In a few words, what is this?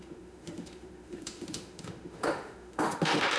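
gas torch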